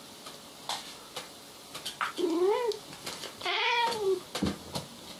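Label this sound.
cat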